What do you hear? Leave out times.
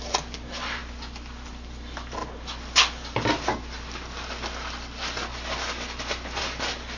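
Hand-handling noise on a wooden workbench: scattered clicks and knocks as tools and small objects are picked up and set down.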